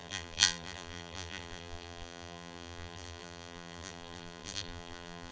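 Scattered light metallic clicks and taps of lock-picking tools working in a vintage four-lever lever padlock, with one sharp click about half a second in.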